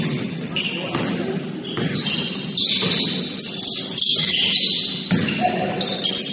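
Basketball game on a gym court: sneakers squeaking on the floor and a ball bouncing, with a few dull thuds. The squeaks are busiest about three and a half to five and a half seconds in.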